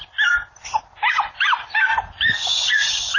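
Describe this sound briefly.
Small dogs barking and yipping in a quick, irregular series of short calls.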